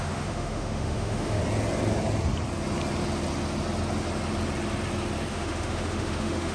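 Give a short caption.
1983 BMW E23 733i's 3.2-litre straight-six idling steadily, heard from over the open engine bay.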